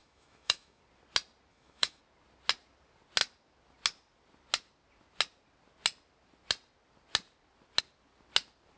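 Steel striker struck repeatedly against a piece of flint to throw sparks: about fourteen sharp, evenly spaced clicks, roughly three every two seconds.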